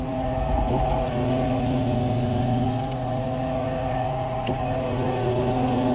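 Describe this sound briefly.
Two-stage snowblower's gas engine running steadily.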